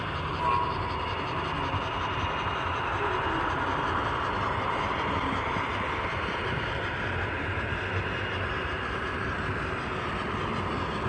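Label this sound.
model train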